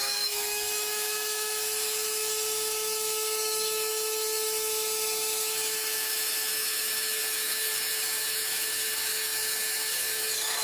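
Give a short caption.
Homemade CNC drilling machine's spindle motor running with a steady whine while its drill bit cuts into a steel tube.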